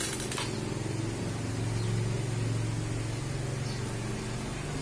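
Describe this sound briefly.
Steady low background hum, with a few faint light clicks from the plastic shells of a cordless drill housing being handled and fitted together.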